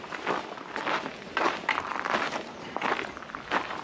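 Footsteps crunching on gravel, irregular and uneven.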